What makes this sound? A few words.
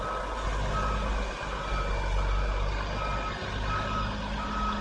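bus reversing alarm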